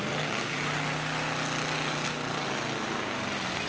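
Demolition derby pickup truck engine held at high revs, a steady drone that eases off near the end.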